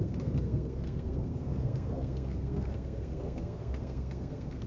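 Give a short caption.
Thunder rumbling with rain, a steady low rolling noise with scattered crackles.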